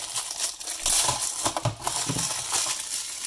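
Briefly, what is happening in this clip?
Plastic packaging crinkling and crackling as a small battery box is unwrapped and opened.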